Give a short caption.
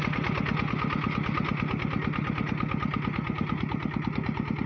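Diesel engine of a homemade Kubota-powered tractor running steadily under load as it pulls a disc plow through a wet paddy.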